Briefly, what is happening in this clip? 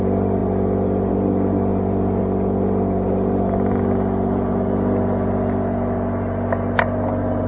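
A small boat's engine running steadily at cruising speed, with water rushing past the hull.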